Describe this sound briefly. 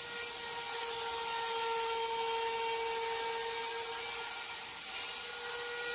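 Router spindle on an MPCNC machine running steadily with a high whine while a 1/4-inch end mill cuts a 10 mm deep pocket in Iroko hardwood.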